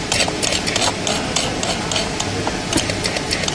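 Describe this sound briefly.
Electro-spark deposition torch's electrode sparking against a thin stainless steel plate as it lays down a coating: a rapid, irregular crackle of sharp clicks.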